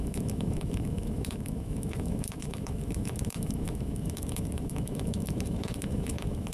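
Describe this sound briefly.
Wood fire crackling, with irregular sharp pops and snaps over a steady low rumble.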